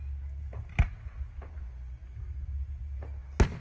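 Two aerial firework shells bursting: a sharp bang about a second in and a louder one near the end, which trails off in a short echo.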